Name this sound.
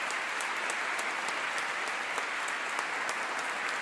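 applause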